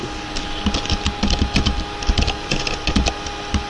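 Computer keyboard keys clicking in a quick, irregular run as a word is typed.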